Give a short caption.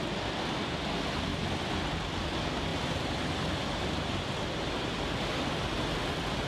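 Go-kart engines running steadily as karts lap an indoor track.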